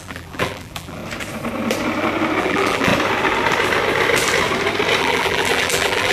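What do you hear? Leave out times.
A few knocks and clicks.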